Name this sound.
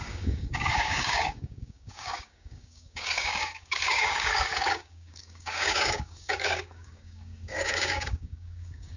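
trowel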